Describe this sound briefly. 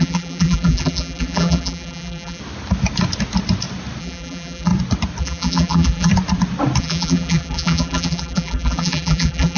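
Continuous fast typing on an Apple wireless keyboard's low-profile keys: a dense patter of key clicks.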